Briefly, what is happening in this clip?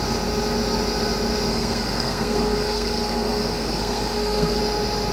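Loose-fill insulation blowing machine running in the back of a van, a steady machine hum with a constant whine, feeding insulation through its hose up to the roof.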